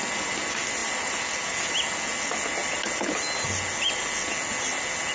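A steady high-pitched hiss throughout, with a few faint short chirps and one sharp click a little over halfway through.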